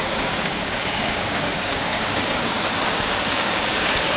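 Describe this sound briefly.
Z scale model train running along the track.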